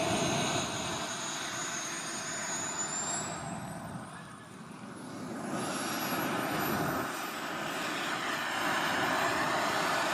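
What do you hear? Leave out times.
Model jet turbines of a giant-scale radio-controlled Avro Vulcan: a steady high whine over a rushing jet noise that grows louder as the model comes close and rolls along the runway.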